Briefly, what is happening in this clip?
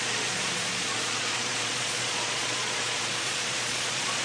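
Steady rushing noise of running water, even and unbroken, with a low steady hum underneath.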